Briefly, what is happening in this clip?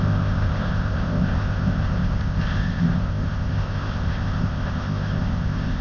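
A car driving at a steady pace: even road and engine noise with a low rumble, unchanging throughout.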